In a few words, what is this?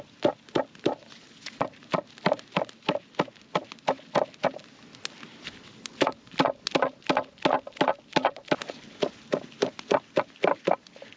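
wooden mallet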